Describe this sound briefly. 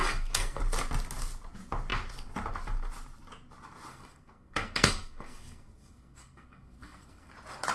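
Trading cards and hard clear plastic card cases being handled on a counter: scattered sharp plastic clicks and knocks.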